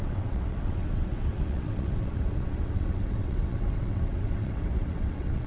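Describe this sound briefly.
Steady airliner cabin noise on the approach to landing: a continuous low rumble of engines and airflow, heard from inside the passenger cabin.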